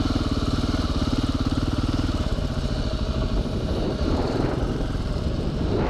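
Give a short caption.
2015 KTM 690 Enduro R's single-cylinder engine running as the bike is ridden over a dirt track.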